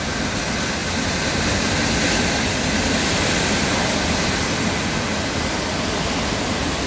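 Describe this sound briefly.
Rough sea: heavy surf breaking and churning over shoreline boulders, a continuous rumbling wash that swells louder and eases off a few times as sets come in.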